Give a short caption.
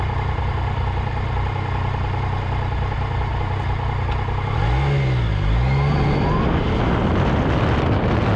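Yamaha motorcycle engine idling at a standstill.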